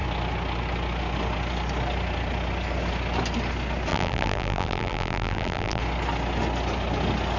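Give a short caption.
Tractor engine running steadily while pulling an old potato planter, with the planter's mechanism clattering over the top.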